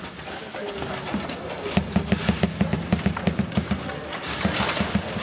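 Foosball table in play: the ball clacking against the players' figures and the table, with a run of quick, regular low knocks, about six a second, in the middle.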